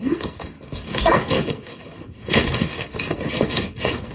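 Cardboard toy packaging being handled and its flap pried open: rustling and scraping, with one sharp tap about two and a half seconds in and a few lighter clicks after it.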